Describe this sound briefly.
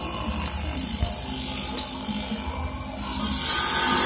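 CNC wood lathe cutting a spinning wooden blank.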